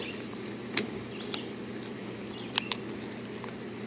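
A few faint, sharp clicks and taps of a phone's protective outer case being handled and snapped shut around the phone: one about a second in, a small one shortly after, and a quick pair near the end. Faint steady outdoor background noise runs underneath.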